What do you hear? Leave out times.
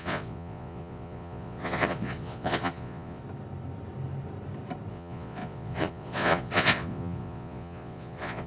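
Steel try square and square steel tubing clinking and tapping against each other and the wooden bench as they are set in place, in scattered short metallic clicks that come in small clusters.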